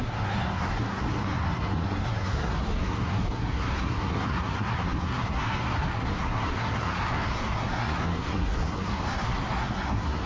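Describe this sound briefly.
Highway driving noise heard from a moving car: a steady rush of tyres, wind and traffic.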